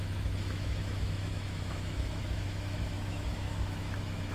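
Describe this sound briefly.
2013 Subaru Legacy 2.5i's flat-four boxer engine idling steadily.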